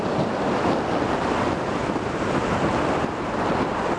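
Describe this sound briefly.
Wind rushing over the microphone of a camcorder taped to a hang glider's control bar in flight: a steady loud roar of airflow that swells and eases a little.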